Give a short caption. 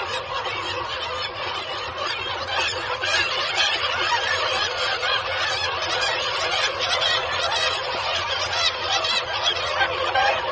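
Nesting seabird colony calling continuously, with many black-legged kittiwakes calling over one another in a dense din.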